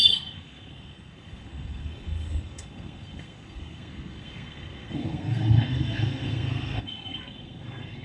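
Ambient field sound of people's voices with a vehicle engine, opening with a short loud burst and louder for a couple of seconds past the middle, where it ends suddenly.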